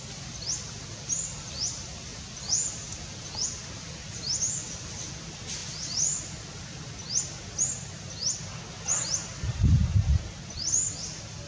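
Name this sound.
bird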